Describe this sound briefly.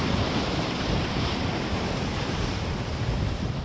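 Ocean swell surging and washing over a rock shelf, with wind buffeting the microphone.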